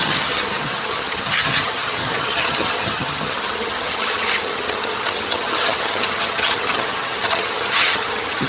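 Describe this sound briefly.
Many honeybees buzzing in the air around a colony being opened up in a wall: a steady hum, with a few knocks and scrapes as pieces of siding are pried off and handled.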